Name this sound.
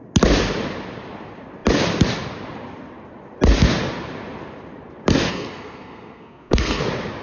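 fireworks cake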